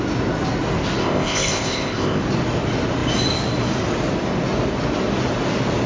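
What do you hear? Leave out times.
New York City subway trains, an R142A and an R142, pulling out of the station. Their wheels and motors make a steady rumble that grows a little louder as they pick up speed, with short, high-pitched wheel squeals coming off and on throughout.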